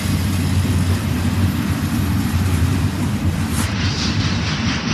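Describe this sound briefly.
Double-stack intermodal freight train rolling past close by: a steady, loud low rumble of steel wheels on rail.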